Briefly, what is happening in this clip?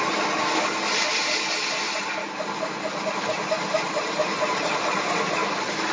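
Metal lathe running and cutting a small steel ring held in its chuck: a steady machine whine.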